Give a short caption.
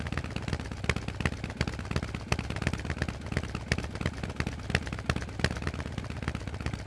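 Harley-Davidson Forty-Eight's 1200 cc V-twin running through Vance & Hines aftermarket exhausts: a dense, rapid string of sharp exhaust pulses over a steady low drone, with little change in engine speed.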